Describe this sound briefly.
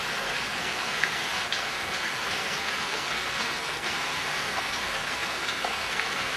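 Steady rain falling during a thunderstorm: an even hiss with scattered faint ticks of individual drops.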